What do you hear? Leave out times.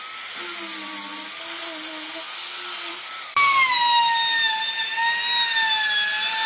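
Electric hand-held power tools sanding wood, with a high-pitched motor whine.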